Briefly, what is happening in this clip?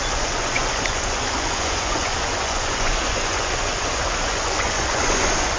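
Shallow stony stream running, a steady rush of water.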